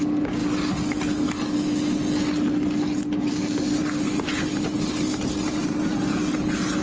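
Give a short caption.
A steady, loud machine hum, with a wooden spatula stirring and scraping scrambled eggs around a pan.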